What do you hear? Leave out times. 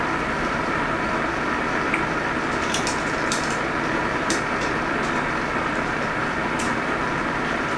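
Steady hum and hiss from a CB radio test bench.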